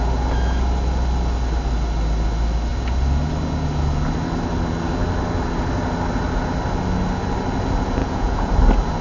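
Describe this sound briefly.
Car engine and road noise heard from inside a moving car.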